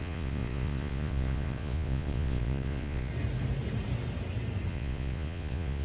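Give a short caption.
Norfolk Southern freight train rolling past: a steady rumble of steel wheels on the rails.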